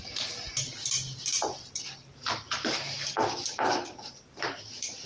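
Scattered light clicks and soft knocks of kitchen handling, loudest about two-thirds of the way through: a plastic puli mould being handled and set down, and a wooden rolling pin knocking on a wooden rolling board as a round of dough is rolled out.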